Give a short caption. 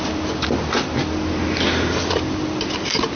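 Light clicks and taps of a car engine-control module's circuit board being handled and turned over.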